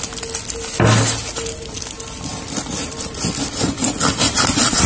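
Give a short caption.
Black plastic packaging being torn open and crumpled by hand, in irregular bursts of crinkling and ripping.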